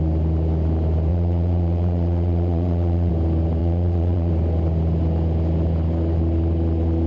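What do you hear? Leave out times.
Cessna 172's piston engine and propeller running at full power, heard from inside the cabin as a steady, even drone.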